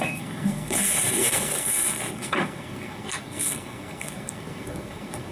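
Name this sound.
kitchen utensils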